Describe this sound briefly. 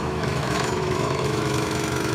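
Electric scroll saw running steadily, its fine blade moving rapidly up and down as it cuts a curve through a wooden board.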